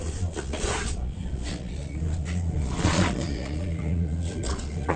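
Cardboard box and packaging being handled during unpacking: scattered short rustles and scrapes.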